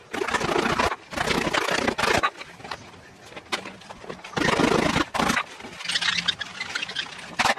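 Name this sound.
leather glove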